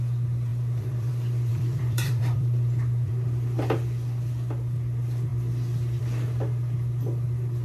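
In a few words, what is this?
spatula and wok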